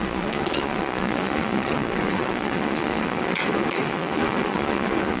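Steady background noise with two sharp metallic clicks a little past halfway, about a third of a second apart: a fork clinking against the steel pot of noodles while eating.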